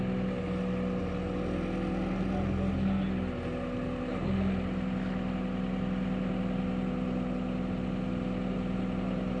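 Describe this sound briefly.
Engine of a large marina boat forklift running steadily near idle.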